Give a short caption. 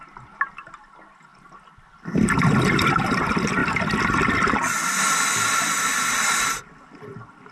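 Scuba diver breathing through an open-circuit regulator underwater.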